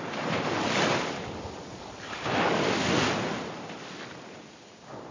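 Ocean surf: waves washing in, with two big swells about two seconds apart and a smaller one near the end, the sound falling away overall.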